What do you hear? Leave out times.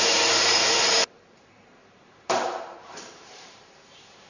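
Eibenstock ETS 225 drywall sander running with its dust extractor.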